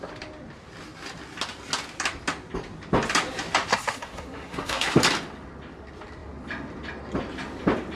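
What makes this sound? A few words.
knocks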